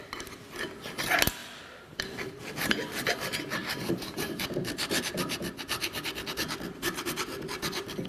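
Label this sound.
file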